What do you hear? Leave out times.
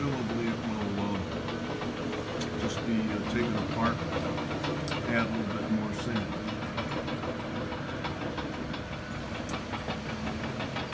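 A steady mechanical hum that holds a few even tones.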